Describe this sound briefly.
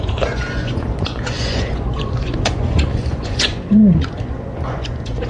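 Close-miked chewing and biting of rice and mutton curry eaten by hand: many short wet mouth clicks and smacks.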